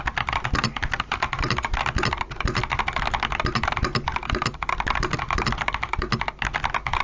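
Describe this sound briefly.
Fast, continuous typing on an Epomaker TH66 mechanical keyboard with stock, unlubed Gazzew Boba U4T tactile switches and PBT XDA-profile keycaps, set on a T-shirt.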